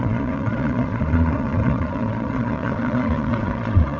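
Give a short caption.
Motorboat engine running steadily at low speed as the boat comes in to dock.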